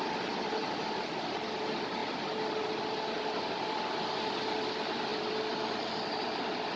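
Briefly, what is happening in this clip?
Passenger train pulling out of the station.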